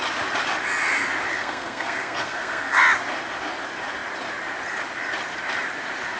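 Crows cawing, the loudest caw a short one about two and a half seconds in, over steady background noise.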